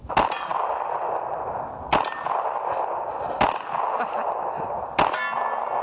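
Four 9mm Glock 26 pistol shots about a second and a half apart, each followed by the clang of a steel target being hit; the last plate keeps ringing with a clear tone.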